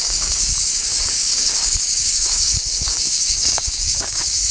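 A steady, high-pitched shrill chorus of insects, with a fine fluttering texture, and scattered low thumps underneath.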